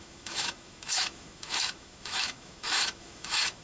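Hand file rasping along the cut edge of a thin sheet-metal soft jaw in about seven short strokes, a little over half a second apart. It is deburring the sharp edges left by the shears.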